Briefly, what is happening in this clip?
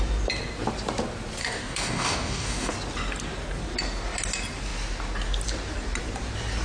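Spoon clinking and tapping against a glass dessert dish: a scatter of light, sharp clinks over a low steady hum.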